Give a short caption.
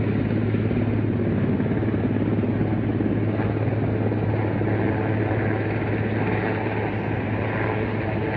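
Helicopter hovering with a load slung beneath it.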